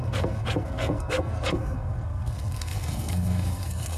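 Bee smoker's bellows pumped in a quick series of breathy puffs, about three a second, to get the burlap and pine-needle fuel smoking. The puffing stops about two seconds in, leaving a steady low hum.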